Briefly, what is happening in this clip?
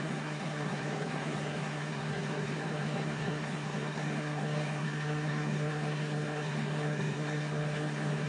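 Microwave oven running at 500 W with a steady low hum over fan and turntable noise as it heats a DIY candy kit's cake mix.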